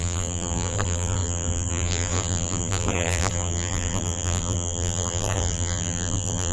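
Steady high-pitched drone of tropical forest insects, several constant tones at once, over a low rumble, with a few faint footsteps on the path.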